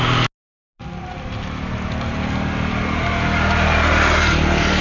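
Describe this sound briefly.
A motor vehicle engine going by on the street.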